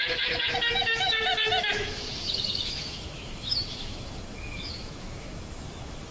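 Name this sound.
llama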